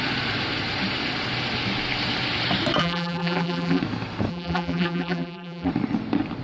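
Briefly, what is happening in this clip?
Spinach puri deep-frying in hot oil in a steel kadai, a steady sizzle.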